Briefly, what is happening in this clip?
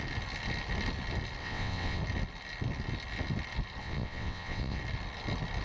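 Wind rushing over the microphone of a camera on a track bike riding at speed, with a continuous low rumble of tyres on the velodrome's wooden boards.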